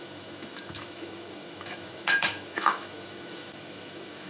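A few light clicks and clinks of kitchen utensils against ceramic bowls. The three loudest come a little past halfway, one leaving a short ring.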